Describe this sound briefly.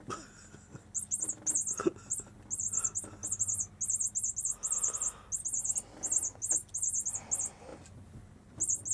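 Repeated short, high-pitched chirps in quick clusters, with a few soft knocks between them and a faint steady hum underneath.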